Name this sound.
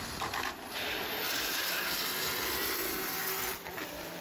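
car engine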